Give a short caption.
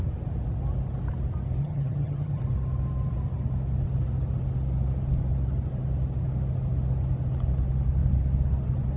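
A steady, low engine drone holding one pitch.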